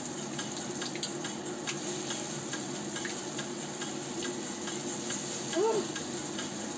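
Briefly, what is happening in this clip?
Spring rolls of glutinous rice (turon malagkit) frying in hot oil in a wok: steady sizzling with scattered small crackles of popping oil.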